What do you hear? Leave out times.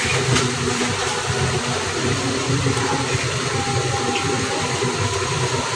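Steady sizzling hiss of cut potatoes, cauliflower, flat beans and onion cooking in oil in a karahi over a gas burner, with a few small ticks now and then.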